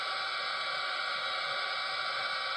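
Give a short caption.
Handheld electric heat gun running continuously, its fan blowing a steady rush of hot air with a few steady whining tones. It is heating poured paint and resin to spread the colour.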